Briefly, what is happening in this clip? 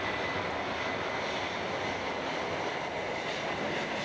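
Twin jet engines of an Airbus A330-300 at high thrust for its takeoff roll.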